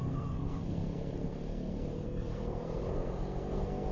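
Motorcycle engine under acceleration, its pitch rising steadily from about a second in, heard from the rider's own bike with a steady low rumble of wind and road beneath it.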